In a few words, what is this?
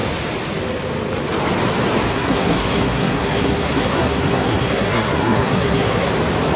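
swimmers splashing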